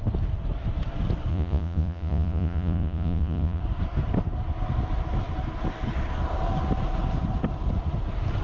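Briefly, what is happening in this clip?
Wind buffeting the microphone on a mountain bike coasting fast downhill on pavement: a loud, steady rumble with a faint wavering whine underneath.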